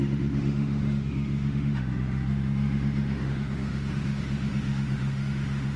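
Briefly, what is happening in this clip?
Hyundai i20 R5 rally car's 1.6-litre turbocharged four-cylinder engine blipped up and down repeatedly.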